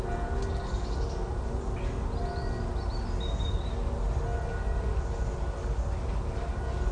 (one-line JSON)
{"title": "Rain, trains, clangy bells, autumn robin, ravens, stream from the Schöneberger Südgelände nature reserve, Berlin, Germany - Clangy bells, an autumn robin sings, fast train, distant helicopter", "date": "2021-11-28 09:46:00", "description": "Nearer clangier bells begin. A distant robin sings – nice to hear in the cold autumn. A train passes at speed joined by a droning helicopter.", "latitude": "52.46", "longitude": "13.36", "altitude": "45", "timezone": "Europe/Berlin"}